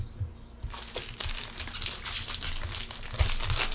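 Foil wrapper of a 2015 Bowman baseball card pack crinkling as it is handled and torn open, starting about a second in.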